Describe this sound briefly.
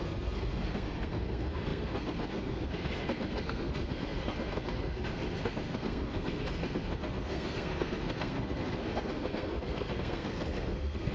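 Freight train tank cars rolling steadily past at a grade crossing: a continuous rumble with the clatter of steel wheels on the rails.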